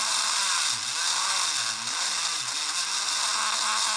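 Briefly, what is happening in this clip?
Electric engraving pen running with its vibrating tip pressed into a stripped screw in a MacBook Pro's bottom case, hammering at the screw head to work it loose. A brief rising whine comes first.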